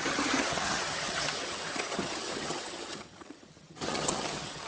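Dry grass and brush rustling and crackling as a loaded plastic sled is dragged through it and people push through the undergrowth on foot. The sound thins out for a moment about three seconds in.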